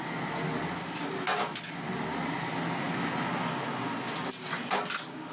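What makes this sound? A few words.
train cab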